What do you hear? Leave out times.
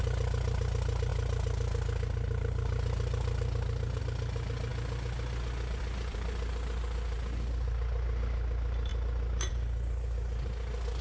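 The four-cylinder petrol engine of a 1950 Ferguson TED20 tractor runs steadily as it drives.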